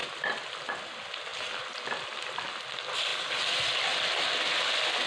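Sliced onions and freshly added ginger-garlic paste frying in hot ghee in a metal karahi, sizzling while a wooden spoon stirs and scrapes them, with a few light knocks near the start. The sizzle grows louder about three seconds in as the paste is worked into the oil.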